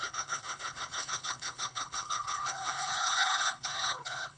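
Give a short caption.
Backyard chickens clucking in two long bouts of rapid, pulsing calls.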